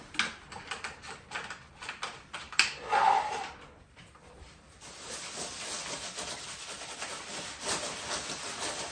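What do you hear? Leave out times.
A few sharp knocks and handling clicks.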